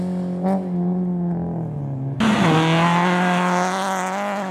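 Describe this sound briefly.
Renault Clio Sport's four-cylinder engine revving hard, its note rising and falling again and again as the car accelerates and brakes around tight tyre-stack markers. The engine sound breaks off and restarts abruptly several times.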